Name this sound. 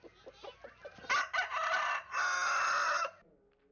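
rooster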